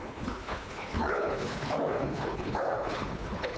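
Fattening pigs in a pen grunting, several short calls from about a second in, as they are driven along with a switch.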